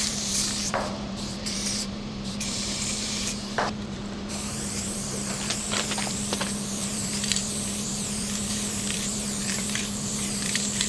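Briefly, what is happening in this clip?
Aerosol spray-paint can hissing as a graffiti tag is painted: short bursts.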